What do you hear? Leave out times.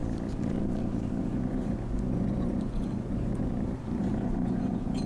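A domestic cat purring: a low, steady rumble that rises and falls with its breathing.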